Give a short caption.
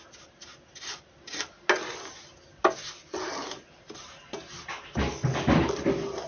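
Wooden spatula stirring and scraping dry, buttery semolina around a non-stick pan in quick, irregular strokes. The grains are being toasted in butter for semolina halva, the stage where they are stirred without stopping so they brown evenly.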